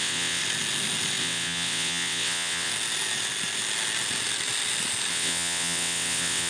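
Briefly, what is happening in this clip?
Angle grinder with a cutting disc cutting through a motorcycle's steel centre stand.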